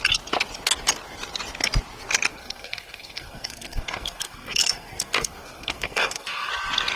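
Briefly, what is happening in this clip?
Sharp metallic clicks and clinks as a drill chuck is taken out of a milling machine spindle and a collet with an end mill is fitted.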